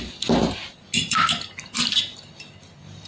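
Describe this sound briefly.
A few scattered taps and wet squishes of a spoon and fork in a dish of raw eggs.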